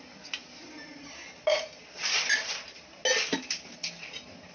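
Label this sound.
kitchenware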